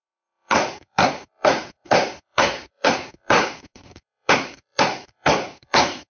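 Body percussion: hands tapping and clapping out a rhythm pattern in a steady beat of sharp strokes, about two a second. The beat breaks off for nearly a second early on and again for a moment just past halfway, where only a few faint ticks come.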